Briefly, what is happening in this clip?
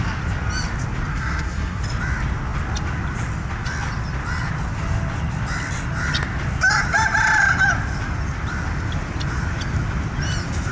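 Birds calling: many short repeated calls.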